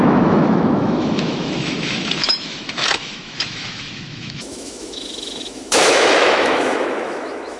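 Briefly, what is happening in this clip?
Dogs barking in quick series in three rounds.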